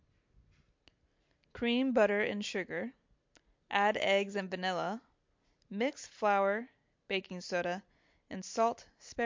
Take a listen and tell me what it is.
Speech > Solo speech
How to Bake Chocolate Chip Cookies
A fun, mouth-watering script for baking classic chocolate chip cookies. Ideal for kitchen tutorials and cooking videos. Script: "Cream butter and sugar. Add eggs and vanilla. Mix flour, baking soda, and salt separately, then combine. Stir in chocolate chips. Scoop onto trays. Bake at 350°F for 10–12 minutes. Delicious!"
BakingTips, PublicGuide, VoiceOver, SweetLife, CookiesRecipe, HowTo, HomeBaking